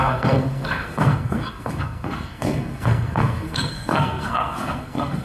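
Shoes stepping, hopping and kicking on a wooden floor in shag dance footwork: a quick, uneven run of footfalls, about two or three a second.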